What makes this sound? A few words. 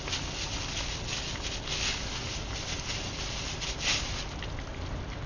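simmering pot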